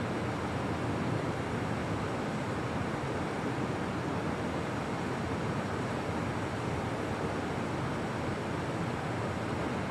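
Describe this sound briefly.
Steady, even rushing noise of the hall's room tone, with no voices or other events.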